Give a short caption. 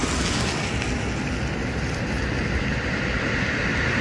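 Exo commuter train approaching in the distance: a low steady rumble that slowly grows louder, with a rising hiss in the upper range.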